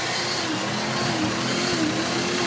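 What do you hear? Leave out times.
Jeep Grand Cherokee's engine pulling hard up through deep snow.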